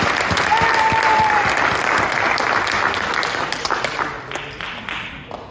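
Audience applauding, a dense patter of many hands clapping that thins out and fades away over the last two seconds.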